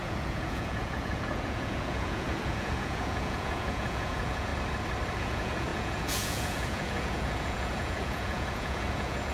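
Fire truck's diesel engine idling with a steady low rumble, and one short, sharp hiss of air brakes about six seconds in.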